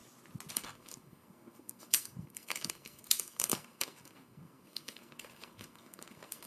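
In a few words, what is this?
plastic film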